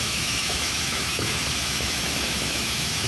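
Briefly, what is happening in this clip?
Steady hiss, with faint, irregular taps of footsteps on a concrete floor.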